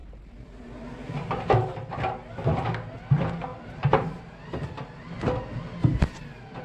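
Drum of a Schaub Lorenz front-loading washing machine being turned by hand with the door open: from about a second in, a run of irregular clunks and knocks as the drum and laundry move, some with a short squeak.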